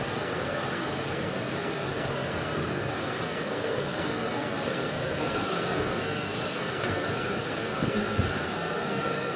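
Steady rushing hum of a motor-driven air blower, with a faint steady whine above it. A brief low thump about eight seconds in.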